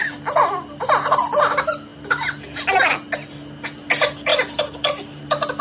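Toddler squealing and laughing, followed by a run of short, breathy laughs.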